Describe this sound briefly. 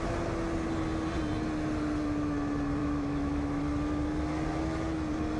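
Bajaj Pulsar 200 NS's single-cylinder engine running while the bike is ridden on the road.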